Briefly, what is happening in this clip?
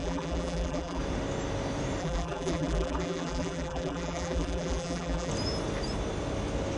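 Wirtgen asphalt milling machine running steadily under load: its diesel engine and cutting drum grinding along an asphalt dike, a dense rumble with a steady whine over it.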